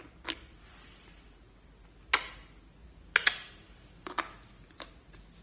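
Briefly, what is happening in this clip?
Hard plastic clicks and knocks as a hollow plastic toy is handled and its two halves are pulled apart and fitted together. About nine sharp clicks at irregular spacing.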